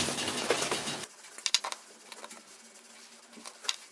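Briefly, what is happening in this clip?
Small wooden sticks and dowels clicking and tapping against a workbench as they are handled and fitted.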